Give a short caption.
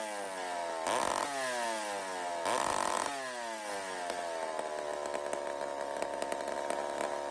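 McCulloch 797 two-stroke chainsaw running: revved hard a few times.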